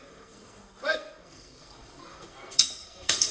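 Swords clashing as two fencers engage: one sharp, ringing clash near the end, then a quick flurry of several more blade strikes.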